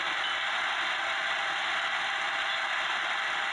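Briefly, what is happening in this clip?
The sound decoder of an Electrotren H0 model of a Renfe 269 electric locomotive plays a steady rattling hiss through the model's small loudspeaker while the locomotive stands still.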